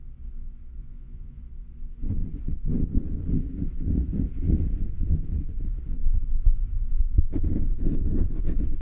Sound effects > Other
I wanted to have a sample of a traditional scratching, brushing trigger that ASMRtists could loop, layer, and use (as well as anybody else, of course!) If you'd like them- I have some recommendations on using it for ASMR and relaxation oriented stuff! Using it as-is as a mono track is great, but I think it gets extra tingly when you layer it onto two tracks, offset the timing by anywhere from seconds to minutes, and set one track to 90% L and the other the 90% R (90% gets you a 'closer' sound with this than 100% L/R panning!) Would love to hear anything you use this in, but not required!